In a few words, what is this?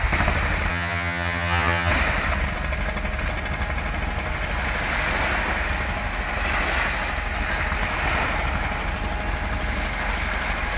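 waves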